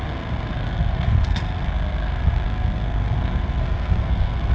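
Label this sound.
wind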